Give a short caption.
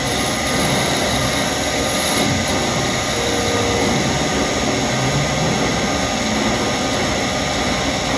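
Shopmaster Mill Turn running as a CNC lathe, its spindle turning steadily while the cutter turns a part.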